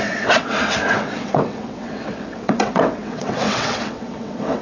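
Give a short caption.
Scissors cutting and scraping at a cardboard box, with cardboard rubbing and scattered sharp clicks as the box is handled and turned.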